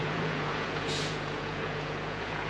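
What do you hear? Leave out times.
Cat C15 diesel engine of a Peterbilt 379 dump truck running steadily, its low drone shifting in pitch now and then.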